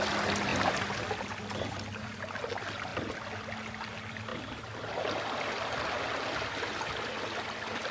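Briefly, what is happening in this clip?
Water churning and splashing behind a kayak's electric trolling motor propeller as the boat pulls away under power. The sound fades steadily as it moves off into the distance.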